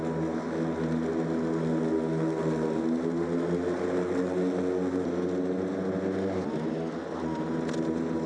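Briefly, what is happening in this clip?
Toro commercial battery lawnmower running under load as it cuts and mulches damp grass.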